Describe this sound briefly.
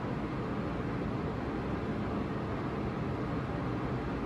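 Taiwan Railways EMU500 electric multiple unit standing at the platform with its onboard equipment running in a steady hum.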